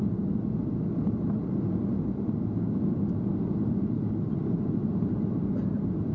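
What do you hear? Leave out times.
Steady low rumble of a Boeing 737-700's CFM56 jet engines and rushing airflow, heard inside the passenger cabin during the descent on approach.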